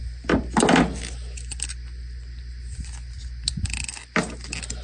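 Small handling noises as a heat-shrink crimp terminal on a wire is worked with crimping pliers. A short, loud bump comes about a second in, a sharper knock just after four seconds, and another loud bump at the very end.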